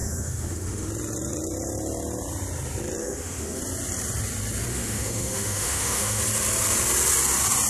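ATV engine running under throttle, its pitch rising and falling as it revs, growing louder in the last few seconds.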